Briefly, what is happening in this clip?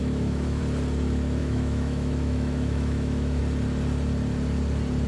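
Speedboat engine running steadily at cruising speed, a constant low drone, with water rushing along the hull.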